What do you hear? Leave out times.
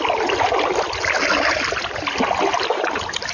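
Double-bladed kayak paddle stroking through the water, the blades swishing in on alternate sides with water splashing and dripping off them. The strokes come in repeated surges.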